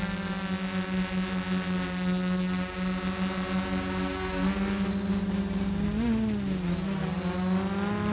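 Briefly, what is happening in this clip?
DJI F-550 hexacopter's electric motors and Graupner propellers buzzing in flight, heard up close from a camera carried on the craft. The buzz holds steady.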